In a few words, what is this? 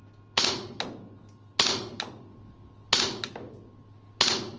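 gunshot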